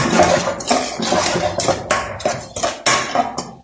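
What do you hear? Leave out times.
Metal tongs clanking and scraping against a metal wok while chicken and vegetables are stirred.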